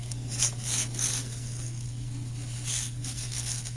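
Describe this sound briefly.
Several brief high whirs from the model's servos driving the rudder and tail wheel, over a steady low hum.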